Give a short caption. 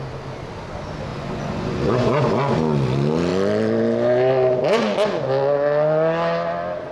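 Blob-eye Subaru Impreza's turbocharged flat-four revving hard as it pulls away, deep and loud.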